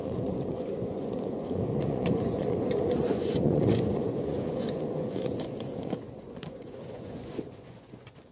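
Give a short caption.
Longboard wheels rolling on smooth asphalt.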